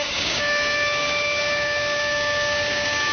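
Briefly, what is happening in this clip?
Holztek CNC nesting router at work on boards: the spindle runs with a steady whine of several tones over the hiss of the cutting.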